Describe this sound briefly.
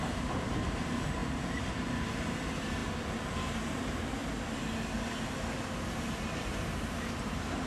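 Volvo EC250DL hydraulic excavator's diesel engine running steadily as it digs and loads soil.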